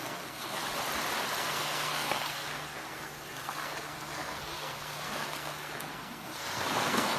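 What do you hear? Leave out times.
Small waves breaking and washing up a sandy beach.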